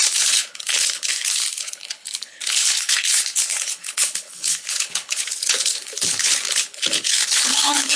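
Crinkly plastic shrink-wrap and a foil strip being peeled off a plastic toy canister and crumpled by hand, in irregular crackling bursts.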